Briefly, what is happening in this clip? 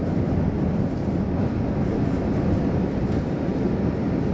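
2007 Siemens MBTA Blue Line subway car, heard from inside, running on the rails with a steady rumble of wheels on track.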